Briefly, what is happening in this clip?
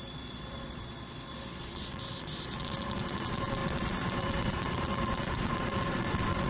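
Iwasaki's grass cicada (Mogannia minuta), Japan's smallest cicada, singing: a loud, continuous high-pitched buzz.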